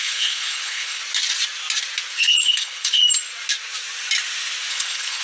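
Cubed beef sizzling in a hot wok while a metal spatula stirs it, scraping and knocking against the pan. A quick run of clicks and short metallic rings comes between about one and four seconds in.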